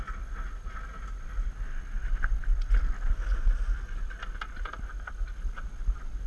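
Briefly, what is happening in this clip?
Outdoor wind noise buffeting an action camera's microphone, a fluctuating low rumble with a steady rushing hiss, broken by a few sharp knocks.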